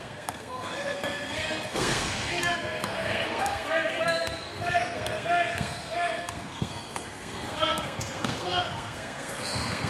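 Basketball being dribbled on a gym court, with many short squeaks from sneakers on the floor during play.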